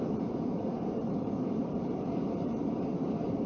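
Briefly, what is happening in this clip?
Mr. Volcano propane forge burner running with a steady, even rushing noise, its regulator turned up to about 20 PSI for maximum heat.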